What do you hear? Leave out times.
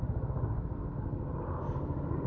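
Helicopter flying past, heard as a low, steady drone.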